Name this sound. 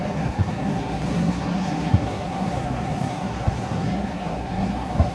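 model airplane engine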